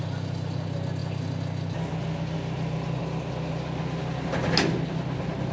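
LG top-loading washing machine running with a steady low hum. A knock comes near the end, then a click and a short control-panel beep as a button is pressed, and the hum stops.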